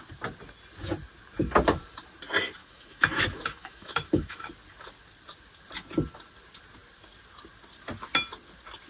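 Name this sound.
pouring liquid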